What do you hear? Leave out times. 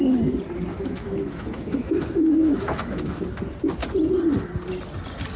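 Racing pigeons cooing over and over, a string of low calls that rise and fall, with a few sharp clicks and some faint high chirps from a smaller bird.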